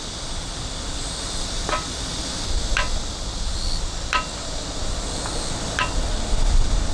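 Wind rumbling on the microphone, with four sharp ticks or taps that each ring briefly, about a second apart.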